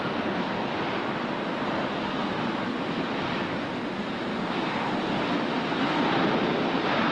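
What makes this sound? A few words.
jet airliner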